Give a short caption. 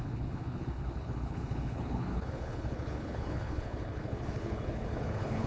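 Small single-cylinder motorcycle engine running steadily under way, heard over steady wind and road noise.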